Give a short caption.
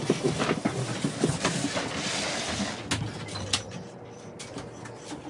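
Scattered clicks and knocks of hand work on an electric scooter's rear wheel, a hand tool at the axle and brake disc and a hand turning the tyre.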